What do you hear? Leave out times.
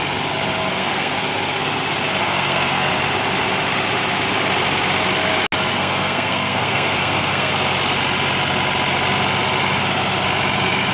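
Massey Ferguson 260 tractor's three-cylinder diesel engine running steadily under load as it pulls a heavily loaded sugarcane trolley.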